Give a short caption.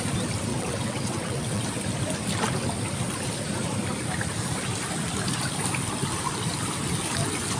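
Steady trickle of running water around a flooded rice paddy.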